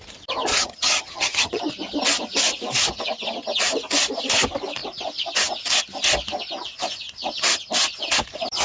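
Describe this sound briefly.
Machete slicing a peeled bamboo shoot into rounds against a wooden block.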